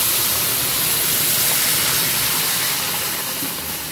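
Heated water poured into a hot pan of oil-fried rice and moong dal, sizzling and hissing loudly as it turns to steam. The hiss holds steady, eases slightly, then cuts off abruptly near the end.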